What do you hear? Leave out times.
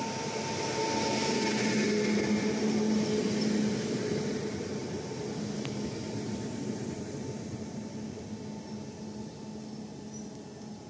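Koleje Dolnośląskie electric multiple unit pulling out of the station and running past close by: a steady electric whine over the rumble of wheels on the rails.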